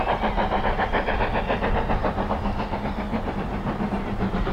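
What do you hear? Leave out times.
Steam locomotive approaching with a train.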